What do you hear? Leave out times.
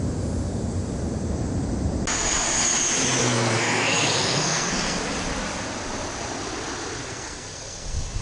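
Airbus A320 jet engines just after passing overhead, the whine falling in pitch and the rumble fading as the jet rolls away down the runway.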